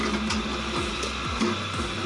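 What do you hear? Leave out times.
A motor-driven log splitter hums while several sharp cracks ring out as logs are split.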